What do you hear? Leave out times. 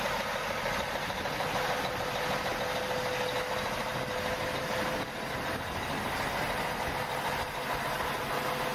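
Cummins ISX inline-six diesel engine of a 2007 Volvo VNL630 semi tractor idling steadily.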